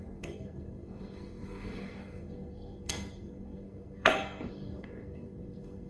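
Metal ladle clinking against an aluminium soup pot and a ceramic bowl while soup is served: a faint tap, then two sharp clinks about a second apart, the second the loudest and ringing briefly. A steady low hum runs underneath.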